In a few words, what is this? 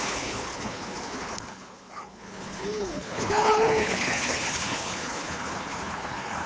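outdoor noise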